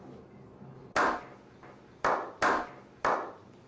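A slow hand clap: single claps spaced about a second apart, coming closer together near the end.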